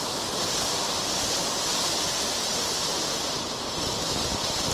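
Ground fountain firework spraying sparks with a steady, loud rushing hiss.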